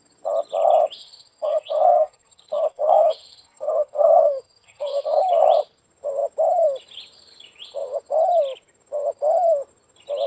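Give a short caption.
Spotted dove (tekukur) cooing over and over in short phrases of several notes, each phrase broken off by a brief pause.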